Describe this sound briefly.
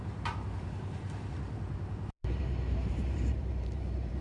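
A steady low engine hum.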